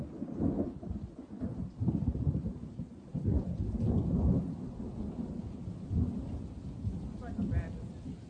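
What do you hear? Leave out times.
Rainstorm.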